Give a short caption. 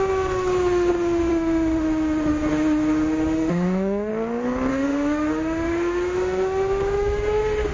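Honda CBR600 F4i inline-four engine under way, its note rising and falling gently with the throttle, under a heavy rush of wind noise.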